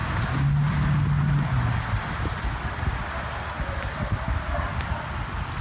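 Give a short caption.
Footsteps on dry dirt, irregular and scattered, over a low rumble.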